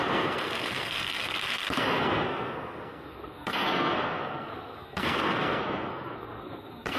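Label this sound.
firework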